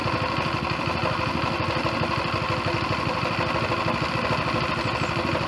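Harbor Freight Predator 212 single-cylinder four-stroke engine running steadily with an even pulsing beat, shaking hard on the board it is mounted to, the vibration typical of a single-cylinder engine.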